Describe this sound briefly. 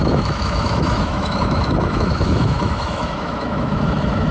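Scania R400 hooklift truck's diesel engine running steadily with a steady whine over it, driving the hydraulics as the hook arm is lowered.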